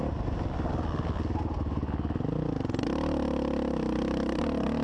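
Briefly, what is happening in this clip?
Four-stroke dirt bike engine heard from on the bike while racing, its note climbing and dropping again and again as the throttle is worked and the gears are shifted.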